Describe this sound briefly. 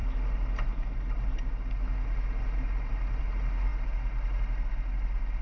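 Steady low wind rumble and road noise from a moving vehicle.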